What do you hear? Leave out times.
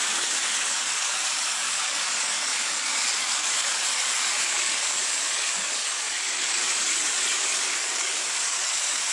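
Battery-powered Tomy toy trains running on plastic TrackMaster track: a steady, even whirring hiss of small motors, gears and wheels.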